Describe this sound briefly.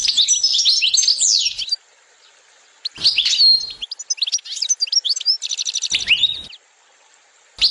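European goldfinch twittering.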